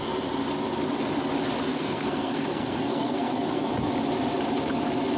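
Burger patties and eggs sizzling steadily in pans on a two-burner propane camp stove, with a single sharp click about four seconds in.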